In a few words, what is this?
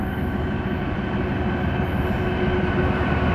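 train horn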